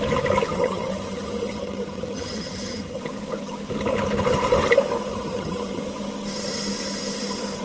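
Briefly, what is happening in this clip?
Scuba diver breathing through a regulator underwater: a high hiss on each inhale.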